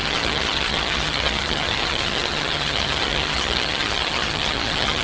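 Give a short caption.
Steady rainfall, a constant even hiss of falling rain.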